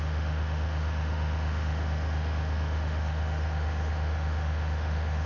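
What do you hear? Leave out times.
Kioti compact tractor's diesel engine running steadily at idle, with a constant low hum and no change in speed.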